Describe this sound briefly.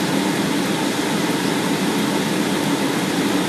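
A steady low mechanical hum.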